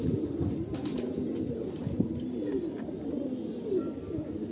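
Domestic pigeons cooing without a break, several birds' low, wavering coos overlapping.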